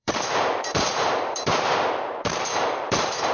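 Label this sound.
handgun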